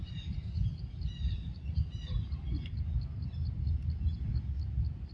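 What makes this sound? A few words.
insect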